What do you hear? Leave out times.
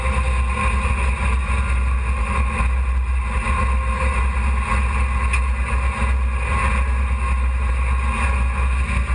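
Hobby-class dirt-track race truck's engine heard from inside the cab while driving on the track: a loud, steady low drone.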